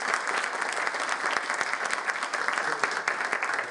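Audience applauding: dense, steady clapping that begins to fade near the end.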